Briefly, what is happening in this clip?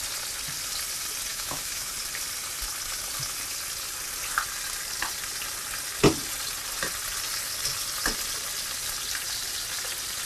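Porterhouse steaks sizzling in butter in a skillet, a steady frying hiss. A few short clinks of metal utensils against the pan.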